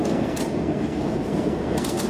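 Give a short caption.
Stockholm Metro C14 subway car running at speed, heard from inside the car: a steady rumble of wheels on rail.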